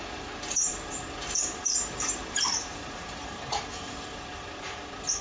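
African wild dogs twittering: clusters of short, very high-pitched squeaky chirps, one group about half a second in and another about two-thirds of the way through.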